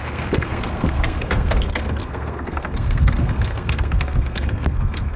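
Beach fishing cart with big orange wheels rolling over wooden boardwalk planks, with footsteps: a steady low rumble scattered with irregular clicks and knocks.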